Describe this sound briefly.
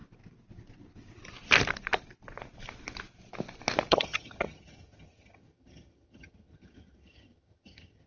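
Praying mantis chewing through a Dubia roach's shell: irregular crunching and crackling.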